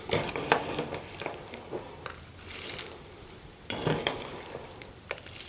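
Metal spoon scooping coarse pink Himalayan salt from a small glass bowl and tipping it into a salt grinder's chamber: scattered light clinks and scrapes of spoon, glass and salt crystals, with small clusters a few times.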